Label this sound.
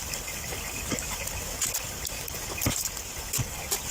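metal scales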